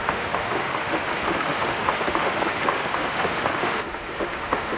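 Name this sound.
rain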